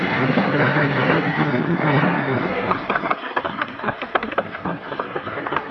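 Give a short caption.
Steady rush of stormy wind and rain on an old film soundtrack.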